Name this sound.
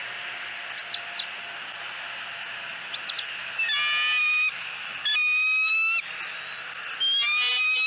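bald eagle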